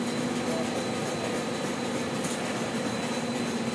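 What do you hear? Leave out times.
Carton gluing and pasting machine running at a steady pace: an even mechanical whir over a constant hum.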